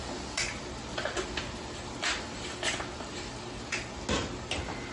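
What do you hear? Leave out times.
Scattered light clicks and taps of plastic spice jars and a spatula being handled over a pan.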